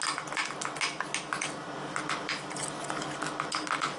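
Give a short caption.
A utensil clinking against a bowl in quick, irregular taps, as food colouring is stirred into royal icing.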